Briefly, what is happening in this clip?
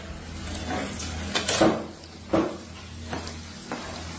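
Dried potato snack pellets (fryums) sizzling steadily as they puff up in hot oil in a small frying pan. A metal slotted spatula scrapes and clicks against the pan every so often as the pieces are stirred and lifted out.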